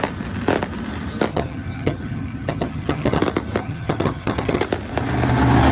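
A rapid, irregular run of sharp pops and crackles over a low hum. About five seconds in, it cuts to dirt late model race cars running at speed on the track, a loud steady engine roar.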